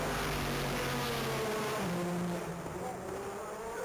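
Race car engines running at speed on the circuit, loud and close, several engine notes at once with some gliding in pitch. The sound eases off a little after two seconds in.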